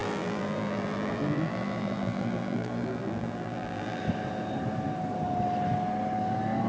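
Radio-controlled scale Sopwith biplane model's motor and propeller droning in flight, fading as the plane flies away, then a clearer, slightly rising note late on as it turns back.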